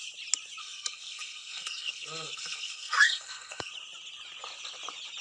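A large flock of young white broiler chicks peeping continuously in a dense, high chorus, with one louder chirp about two and a half seconds in.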